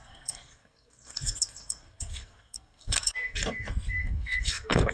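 Light metallic jingling and scattered clicks, with a louder knock near the end.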